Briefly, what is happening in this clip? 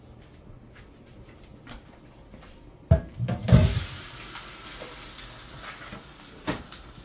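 Cookware clattering.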